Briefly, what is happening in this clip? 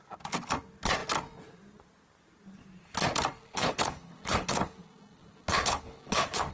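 Maritsa 11 typewriter being typed on.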